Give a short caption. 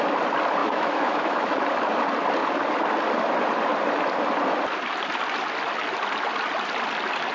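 Steady rushing outdoor noise with no tones.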